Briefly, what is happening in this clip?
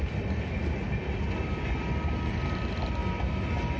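Passenger train of LHB coaches rolling past close alongside the platform: a loud, steady rumble of wheels on the rails.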